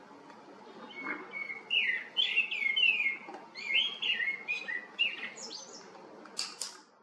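A bird singing a quick run of chirping notes that rise and fall in pitch, lasting about five seconds, followed by two sharp clicks.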